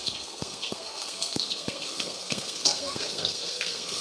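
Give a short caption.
Chicken kebabs deep-frying in hot oil in a steel kadai: a steady, dense sizzle full of fine crackles, with a few sharp metal clinks.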